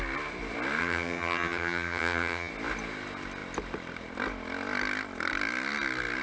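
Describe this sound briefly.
Sport ATV engine being ridden hard, its pitch rising and falling again and again as the throttle opens and closes, with low thuds and clatter underneath.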